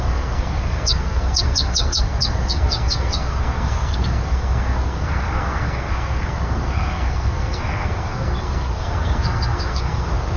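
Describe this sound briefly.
Birds calling in the open air, with several runs of rapid, high-pitched repeated notes and scattered chirps between them. Under the birds is a steady low rumble of wind on the microphone.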